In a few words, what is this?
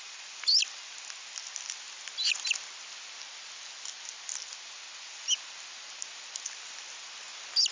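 osprey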